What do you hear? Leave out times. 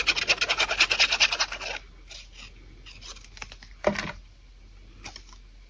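Paper being rubbed and smoothed down by hand on a work surface.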